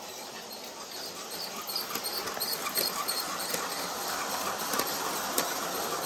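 Bachmann G-scale model train, Percy pulling trucks and coaches, running on a floor layout: a steady rolling rattle of wheels on the track with rhythmic clicks and a few sharper knocks over the rail joints. It grows louder in the second half as the cars pass close by.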